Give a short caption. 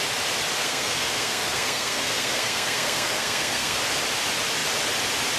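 Steady, even rush of water from Shiraito Falls: the many thin streams of the waterfall's wide curtain and the clear stream flowing from it over rocks.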